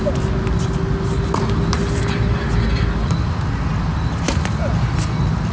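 Tennis rackets striking the ball: four sharp pops, the loudest a serve right at the start and another serve a little past halfway, with a lighter hit between them and another near the end, over a faint steady hum.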